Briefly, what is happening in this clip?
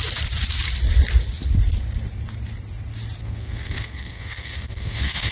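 Footsteps crunching through dry fallen leaves and brush.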